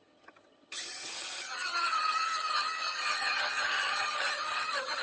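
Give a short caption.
Chicago Electric 4-inch angle grinder cutting into metal. Its whine rises and falls as the disc bites.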